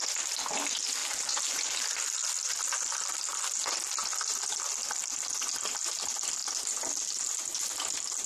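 Breaded egg chops deep-frying in hot oil in a frying pan: a steady, loud sizzling and crackling of the oil.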